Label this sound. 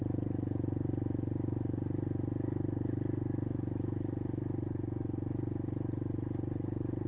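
ATV engine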